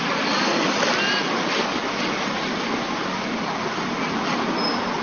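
Steady outdoor background noise with a few faint, short high chirps about a second and one and a half seconds in.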